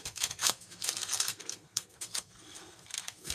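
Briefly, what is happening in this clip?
Hands pressing and spreading ground meat on parchment paper in a metal baking tray.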